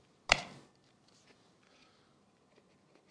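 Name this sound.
cardboard box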